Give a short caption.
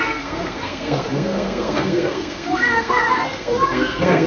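Children's voices chattering and calling out, with several voices at once.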